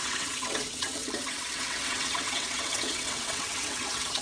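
Water being poured from a pitcher into a pressure cooker, splashing steadily onto the rack and around the jars standing in it.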